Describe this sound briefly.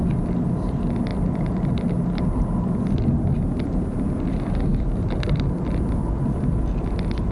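Steady rumble of a moving road vehicle heard from on board.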